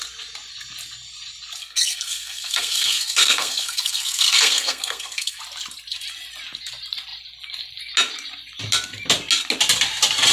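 Tongs stirring kangkong and shrimp in a pot of sinigang broth: sloshing and splashing in two spells, the second with a quick run of sharp clicks of the tongs against the pot.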